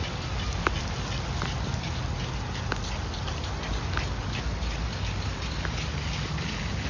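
Spray from a sprinkler falling on the leaves of a tree as a faint, steady patter, with scattered ticks of single drops.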